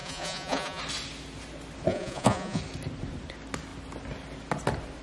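A few sharp clicks and light knocks from handling a new phone and its small box parts, the loudest a little past the middle, over a faint steady hum.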